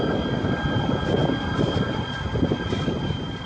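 Los Angeles Metro light-rail train running alongside at street level: a steady rumble, easing off a little near the end.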